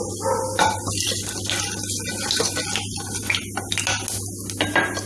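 Cumin seeds sizzling and crackling in hot oil in a kadhai, a steady hiss with many irregular sharp pops: the seeds spluttering as a tadka, the sign that the oil is hot enough.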